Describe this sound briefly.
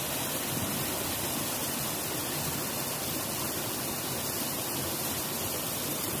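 Creek water tumbling over rocks in a small waterfall: a steady rush of water.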